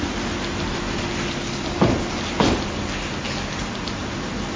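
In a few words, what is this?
room tone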